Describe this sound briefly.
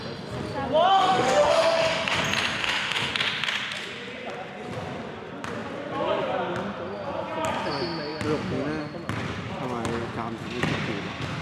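A basketball bouncing on a hardwood court during a game, with players' shouts and calls around it, in a large echoing sports hall.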